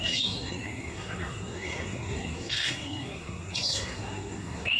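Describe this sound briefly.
Several birds chirping and calling in short, rising and falling notes, with five louder sharp calls standing out.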